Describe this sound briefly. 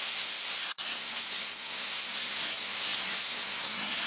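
Rain falling steadily onto standing floodwater and wet pavement: a dense, even hiss of drops splashing on the water.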